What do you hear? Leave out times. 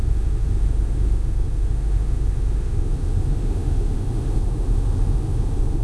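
A vehicle driving along an unpaved road, heard from inside the cabin: a steady low rumble of engine and tyres.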